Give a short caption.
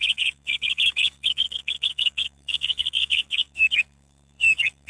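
Indian ringneck parakeets chirping: a few scattered short chirps.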